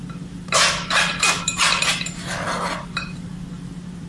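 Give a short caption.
A plastic mesh strainer knocks and scrapes against a glass mixing bowl in four short bursts as citrus pulp is shaken out of it. A faint steady hum sits underneath.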